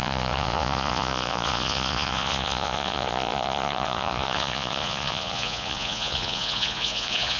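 Electric bilge pump emptying a canoe full of water, its discharge splashing steadily from an outlet in the hull onto grass. A low hum from the pump sits underneath and fades about halfway through.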